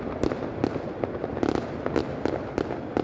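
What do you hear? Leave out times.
Aerial fireworks going off in quick succession: a dense, irregular run of bangs and crackles over a continuous rumble.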